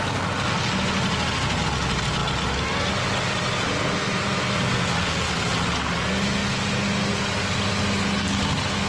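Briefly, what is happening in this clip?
Carlton 7015 tracked stump grinder running steadily at working speed while its toothed cutter wheel grinds a stump down into chips.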